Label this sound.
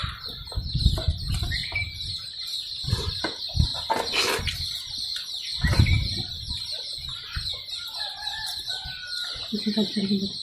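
chicken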